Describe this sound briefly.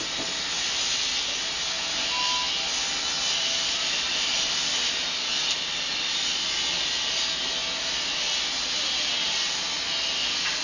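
Continuous rasping and scraping of a thin metal pry bar being forced and worked in the gap between a door and its frame, in a break-in attempt. A few sharp clicks and knocks of metal on the door cut through it now and then.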